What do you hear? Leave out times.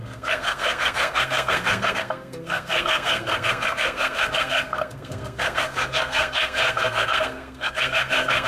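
A halved tomato grated on the medium holes of a stainless-steel box grater standing in a glass bowl.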